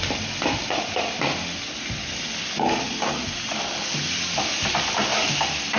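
A spatula stirring and scraping boiled potatoes in a frying pan of hot oil and tempered spices over a gas flame, with a steady sizzle underneath. Repeated sharp scrapes and taps on the pan come through, the loudest about three seconds in and near the end. This is the potato filling being mixed in the pan.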